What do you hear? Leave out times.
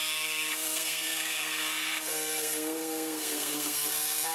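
Handheld power tool running continuously at the workbench, its motor whine steady over a hiss of cutting or grinding.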